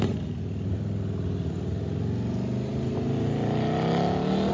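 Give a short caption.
Motorcycle engine accelerating.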